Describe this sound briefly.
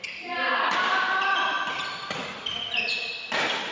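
Badminton rackets striking a shuttlecock during doubles rallies: a string of sharp hits echoing in a large hall, with players' voices in between.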